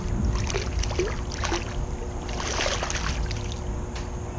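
A hooked fish thrashing at the water surface as it is played in, a run of small irregular splashes with the biggest flurry a little before three seconds in.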